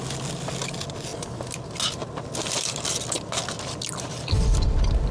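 A person chewing a mouthful of cooked cabbage close to a clip-on microphone: faint scattered mouth clicks and smacks, with a low rumble coming in near the end.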